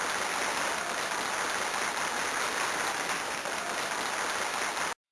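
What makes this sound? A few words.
applause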